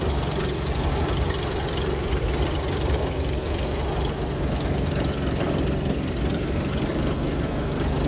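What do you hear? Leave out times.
A light aircraft's engine and propeller running steadily at low power while the plane taxis.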